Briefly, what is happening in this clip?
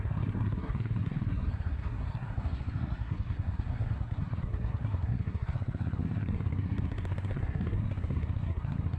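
Royal Enfield Bullet's single-cylinder engine running steadily as the motorcycle is ridden along a rough gravel mountain road.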